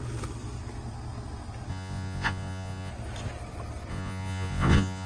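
Compressor of a Midea 115-volt compact refrigerator running with a quiet, steady low hum after the thermostat is set to max. A small click about two and a half seconds in, and a loud thump near the end as the refrigerator door is shut.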